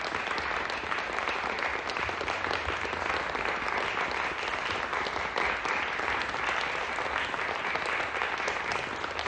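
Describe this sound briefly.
Audience applauding.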